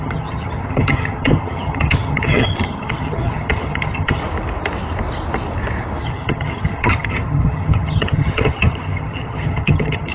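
T15 screwdriver working screws out of a Dyson V8 vacuum's plastic housing: irregular small clicks, taps and creaks of the tool and parts being handled.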